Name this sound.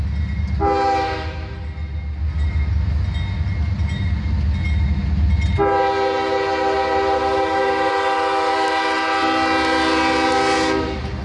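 train horn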